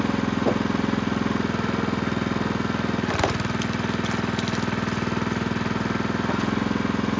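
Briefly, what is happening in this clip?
Small gasoline engine of a Split Fire 2265 hydraulic log splitter running steadily, with a few sharp knocks over it.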